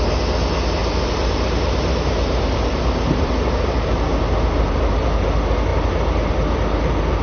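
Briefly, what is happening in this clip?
Diesel locomotive idling at the head of a train, a steady rumble.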